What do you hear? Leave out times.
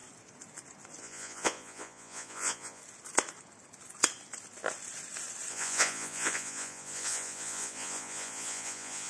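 Perfume box and its packaging being handled and opened.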